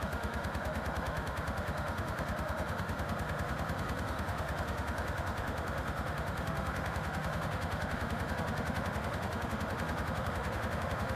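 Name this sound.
walking tractor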